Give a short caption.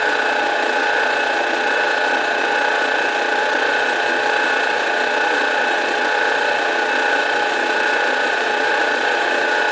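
Drill press running, drilling a hole into a Glock 32's steel pistol slide: a steady machine whine with several held pitches that starts and stops abruptly.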